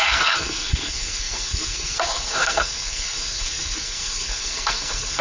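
Pot of bull hearts simmering on the boil, with scattered soft pops and clicks and a single low knock about half a second in. A steady hiss starts at the very end.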